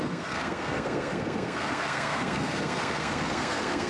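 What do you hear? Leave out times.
Diesel engines of a Vögele Super 1800-2 asphalt paver and a Mercedes tipper semi-truck running steadily while the truck's raised trailer tips asphalt into the paver.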